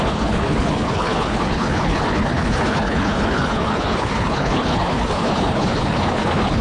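Gale-force storm wind at sea, a steady loud rush with heavy rumbling buffeting on the microphone. A faint whistle slowly falls away in the middle.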